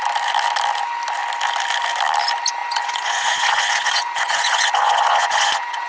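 A wire potato masher working boiled potatoes in a metal saucepan, squishing through them and scraping and clacking against the pan in quick, irregular strokes, with a few louder knocks.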